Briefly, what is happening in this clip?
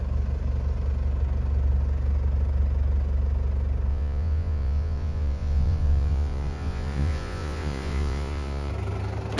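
Toyota 1KZ-TE 3.0-litre four-cylinder turbo diesel idling steadily.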